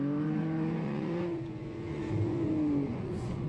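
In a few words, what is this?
car engine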